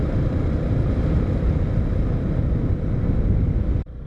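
Motorcycle riding noise: wind buffeting the microphone over a steady low engine rumble. It breaks off suddenly about four seconds in and comes back quieter.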